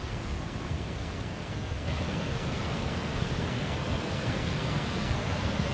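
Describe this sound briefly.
Steady rushing of a tall waterfall, an even wash of falling water with no other distinct sounds.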